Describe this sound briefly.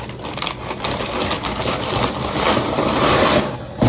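Frosted Flakes cereal pouring from a crinkling plastic bag liner into a plastic measuring cup, a steady rustling pour.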